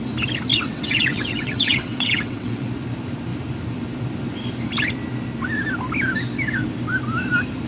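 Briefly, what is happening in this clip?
Female budgerigar chattering and warbling.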